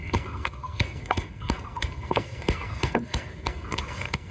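Wooden pestle pounding in a wooden mortar: sharp, even knocks about three a second.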